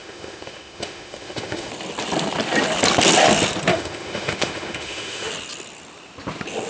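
Commencal mountain bike riding down a dirt forest trail: tyres rushing over the dirt, with scattered clicks and knocks from the bike and the rear hub clicking. Loudest about three and a half seconds in, when the wheel passes close, then fading.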